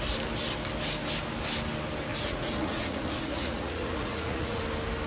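Aerosol spray paint can hissing in short bursts, two or three a second, laying a light coat of paint.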